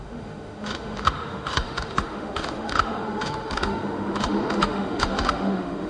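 A run of dry, irregular clicks and taps, several a second, starting about half a second in, over a faint steady low hum.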